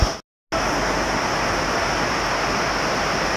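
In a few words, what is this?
rain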